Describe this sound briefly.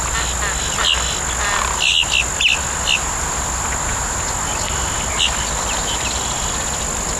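Outdoor wetland ambience.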